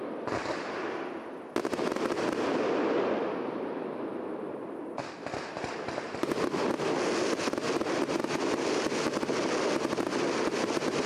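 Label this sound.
fireworks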